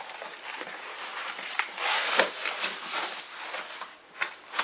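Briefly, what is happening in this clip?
Packaging rustling and crinkling as a freshly cut-open box is unpacked by hand.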